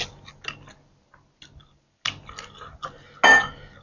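Close-miked eating sounds of roti canai in curry gravy eaten by hand: soft chewing, wet lip smacks and finger licking, a scatter of short clicks with one sharp, louder click about three seconds in.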